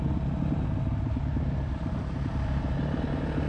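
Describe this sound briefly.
Off-road vehicle's engine running steadily while riding along a gravel road, with tyre noise from the road surface.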